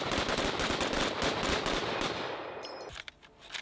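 Several M1 Garand semi-automatic rifles firing together in a rapid string, about six or seven shots a second for about two seconds, then the echo dies away. Near the end a short high metallic ping sounds, typical of an emptied en-bloc clip being ejected, followed by a few faint clicks.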